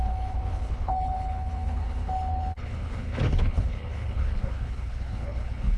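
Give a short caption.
A steady low rumble.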